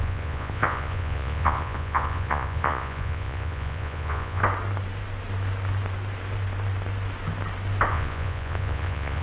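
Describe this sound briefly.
Hand tools clinking and tapping on metal aircraft parts as mechanics work: irregular short, sharp taps, some in quick pairs, over a steady low hum.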